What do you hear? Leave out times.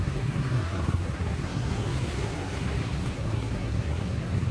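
Outdoor street-market noise with a steady low rumble of motorbike traffic.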